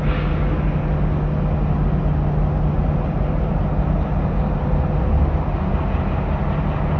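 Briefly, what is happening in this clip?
Norfolk Southern GP38-3 diesel-electric locomotive running with a steady low engine hum.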